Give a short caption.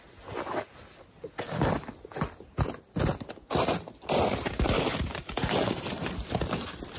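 Cattle in a pen.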